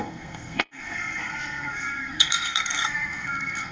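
Two sharp metal taps as a hammer drives a new oil seal into a motorcycle front-fork tube. After a cut there are a few light metallic clinks over a faint, drawn-out wavering tone.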